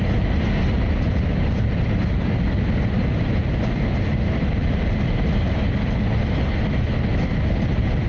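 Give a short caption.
Steady, loud running rumble of a Hokkaido Shinkansen train at speed, heard inside the passenger cabin as it runs through a tunnel, with a faint steady high tone above it.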